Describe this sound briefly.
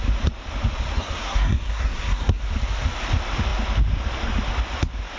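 Steady rush of water pouring off a trough bridge (aqueduct) and splashing into the river below, like a small waterfall, with wind buffeting the microphone in uneven low rumbles.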